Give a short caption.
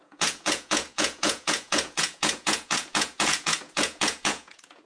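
Cybergun/VFC FNX-45 Tactical gas blowback airsoft pistol firing, its slide cycling with each sharp crack.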